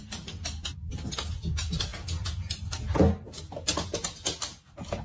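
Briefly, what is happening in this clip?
Two balloons popping.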